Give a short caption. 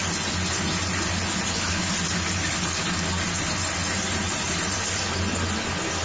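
Steady rush of running water, like a tap left on, over a low hum.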